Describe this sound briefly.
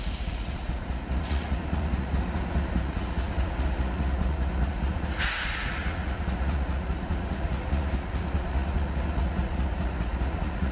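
New GE ES44AC diesel-electric locomotives idling, their GEVO-12 V12 diesels giving a steady low rumble.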